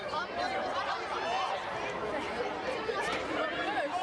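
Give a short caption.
Many overlapping voices of spectators and players chattering, with no single clear speaker.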